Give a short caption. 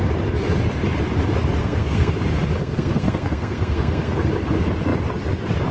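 Open-top gondola wagons of a long freight train rolling past close by: a continuous loud rumble with the rapid clickety-clack of wheels over rail joints.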